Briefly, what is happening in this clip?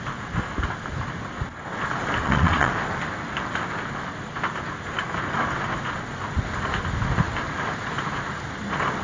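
Steady rain falling in a storm, with gusts of wind rumbling unevenly on the microphone.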